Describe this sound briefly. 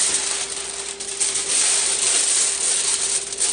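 Aluminium foil crinkling in fits and starts as it is folded by hand around a freshly baked loaf of sourdough bread.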